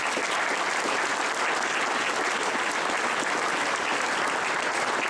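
Sustained applause from a roomful of people clapping, steady and loud, starting abruptly in response to a call to congratulate someone.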